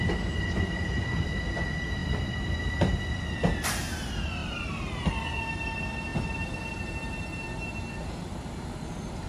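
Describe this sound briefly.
Long Island Rail Road electric multiple-unit train running past the platform, its wheels clicking over the rail joints with a steady rumble underneath.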